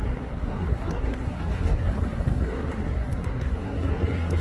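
Street traffic noise: a steady low rumble of road vehicles.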